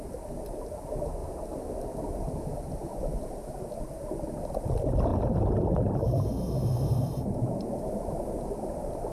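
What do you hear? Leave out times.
Scuba diver breathing through a regulator underwater: exhaled air bubbles out in low, bubbling rumbles.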